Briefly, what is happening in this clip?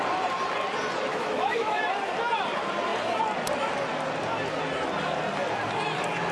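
Ballpark crowd noise mixed with indistinct shouting from the players scuffling on the field during a brawl. It is a steady din of many overlapping voices with no single clear speaker.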